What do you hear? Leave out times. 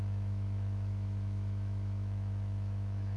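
Steady low electrical hum with fainter overtones above it, unchanging throughout: mains hum picked up by the recording's microphone chain.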